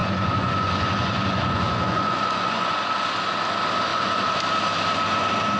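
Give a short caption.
Euro Cargo Rail Class 77 (Class 66-type) diesel-electric locomotive approaching, its two-stroke V12 diesel engine running with a steady high whine.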